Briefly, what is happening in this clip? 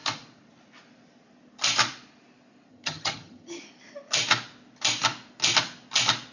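Pink 1960s Czechoslovakian manual portable typewriter being typed on slowly: single sharp keystrokes at uneven spacing with short pauses between them.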